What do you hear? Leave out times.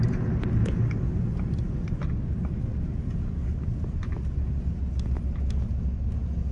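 Cabin noise of an Airbus A380 during its landing rollout: a loud, steady rumble of engines and rushing air.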